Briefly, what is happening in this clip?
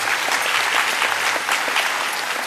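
An audience applauding.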